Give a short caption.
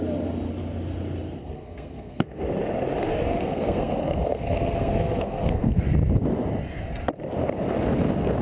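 Skateboard wheels rolling fast on the wooden MegaRamp, heard from a camera on the rider. The rolling sound swells and fades in several long passes, broken by a few sharp knocks of the board hitting and landing.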